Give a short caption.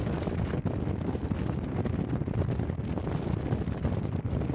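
Loud, steady wind buffeting the microphone from riding in an open vehicle, with a low rumble beneath it.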